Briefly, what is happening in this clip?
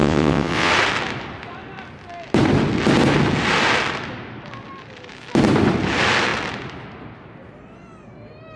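Aerial firework shells bursting overhead.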